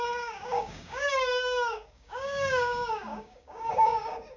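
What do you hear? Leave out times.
Infant crying.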